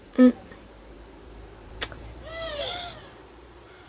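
A single short meow-like call that rises and then falls in pitch, about two and a half seconds in, just after one sharp click.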